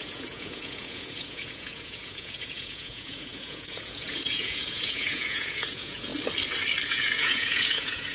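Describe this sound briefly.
Food sizzling in a small pot on a portable butane camping stove.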